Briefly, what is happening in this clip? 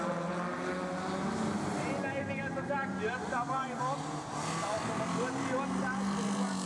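Several folkrace cars racing, their engines revving up and falling back again and again through the corners, with more than one engine audible at once.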